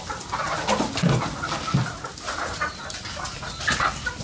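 A flock of desi hens clucking now and then, with a couple of low thumps about one and two seconds in.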